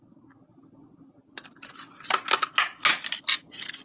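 A Stampin' Up Label Me Fancy handheld paper punch pressed down through cardstock. A run of clicks and crunches starts about one and a half seconds in, and the loudest is a sharp click about three seconds in.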